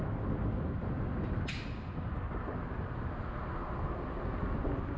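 Steady wind and road noise on the microphone of a moving e-bike, with city traffic around it. A single sharp, hissing burst cuts through about one and a half seconds in.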